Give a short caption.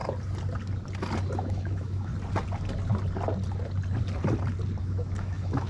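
Ambience aboard a small boat on the water: light lapping and scattered small clicks and knocks against the hull over a steady low hum.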